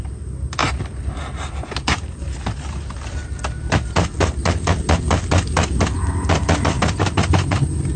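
A quick, irregular run of sharp taps or knocks, about four a second, with a couple of single clicks before it.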